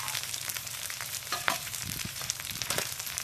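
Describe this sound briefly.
Eggs frying in oil on a large flat iron griddle: a dense crackling sizzle full of spatters.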